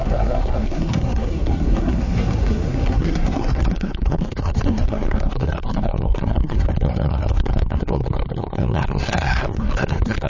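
Sea-Doo Speedster 200 twin-engine jet boat running underway, a steady loud drone of engines and jet drive with wind on the microphone.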